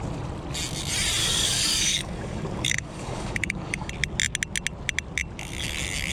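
River current flowing, a steady low rumble under a hiss. A brighter rush of hiss comes in about half a second in and lasts a second and a half, and a run of irregular sharp clicks follows between about two and a half and five and a half seconds in.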